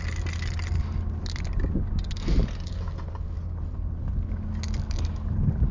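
Footsteps crunching on packed snow, with a few short, sharper crunches and rustles over a steady low rumble.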